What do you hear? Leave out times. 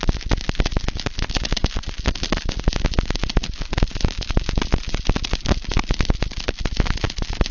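Harsh noise wall: a loud, unchanging wall of dense distorted static with a fine crackling texture and a heavy low rumble.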